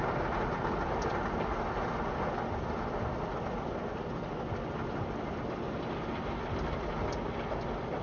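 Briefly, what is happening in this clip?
Automatic car wash heard from inside the car's cabin.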